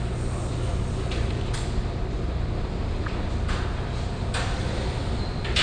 Hualien Station, Taiwan - At the train station platform
At the train station platform
Binaural recordings
Hualien City, Hualien County, Taiwan, 14 December 2016, 18:09